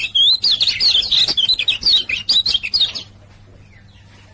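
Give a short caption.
Male kecial kuning (lemon-bellied white-eye) singing.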